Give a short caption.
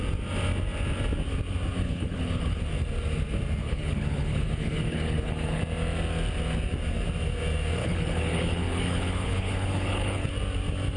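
BMW R1200 boxer-twin motorcycle engine running under way, its revs rising and falling through the bends, with steady wind rush over the microphone.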